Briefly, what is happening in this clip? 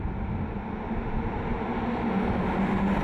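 A group of BMW X6 M SUVs with twin-turbo V8 engines accelerating down a racetrack straight and passing at speed.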